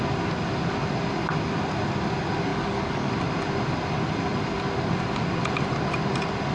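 Steady background rumble, with a single sharp click about a second in and a few small clicks near the end as a screwdriver works a terminal screw in a plastic three-phase industrial socket.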